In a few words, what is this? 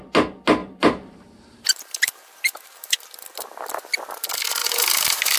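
tool tapping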